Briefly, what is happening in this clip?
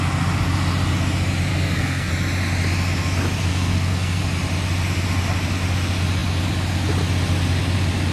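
Diesel engine of an XCMG motor grader idling steadily with a deep even hum.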